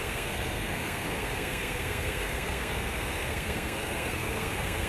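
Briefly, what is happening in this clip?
Water pouring from a concrete fountain's square spouts and crashing into its pool.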